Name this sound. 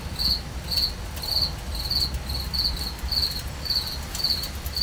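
cricket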